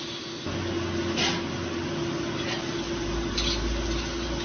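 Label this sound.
frying food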